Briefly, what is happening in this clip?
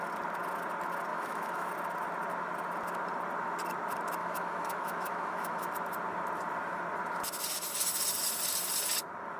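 Wood lathe spinning a turned wooden piece with sandpaper held against it: a steady sanding hiss over the lathe motor's low hum.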